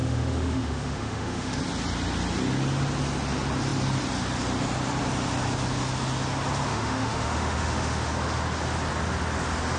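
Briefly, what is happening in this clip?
Fire truck siren with its engine running and traffic noise as it approaches through traffic.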